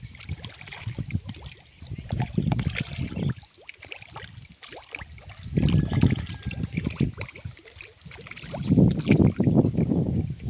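Wind buffeting the microphone in gusts, a low rumble that swells and drops away four times, with light ticks from the water's surface.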